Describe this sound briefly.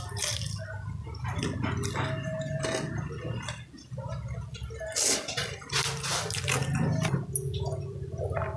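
Close-up wet mouth sounds of eating: chewing, lip smacks, clicks and slurps in an irregular run, over a steady low hum.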